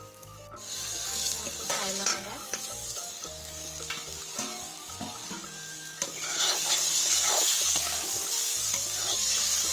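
Goat tripe and liver frying in oil in an iron kadai. The sizzle comes up suddenly about half a second in as the steel plate lid comes off, then a metal spatula stirs and scrapes through the meat, and the sizzling grows louder about halfway through. The oil has separated from the masala and the meat is frying in it.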